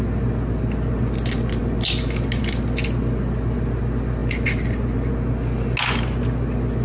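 A few light clicks and a single louder knock, about five and a half seconds in, of kitchenware such as a bowl and eggs being handled on a counter, over a steady low hum.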